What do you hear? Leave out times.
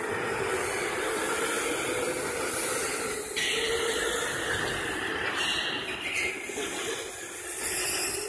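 Indoor electric go-karts running laps: a steady hiss of tyres and motors, with a motor whine that rises and falls as a kart goes by.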